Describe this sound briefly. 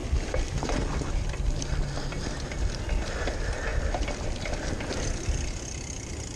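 Bicycle being ridden, with wind rumbling over the microphone, tyre noise, and the bike's rattles and clicks.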